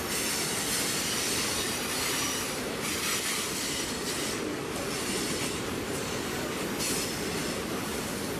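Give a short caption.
Freight cars of a mixed freight train rolling past steadily on curving track: a continuous rumble of steel wheels on rail, with faint high wheel squeal coming and going.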